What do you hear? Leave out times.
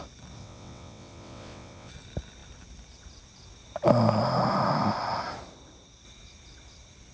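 Two loud, rough tiger-like roars with a low falling pitch.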